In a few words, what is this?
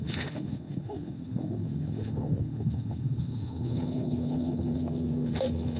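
insect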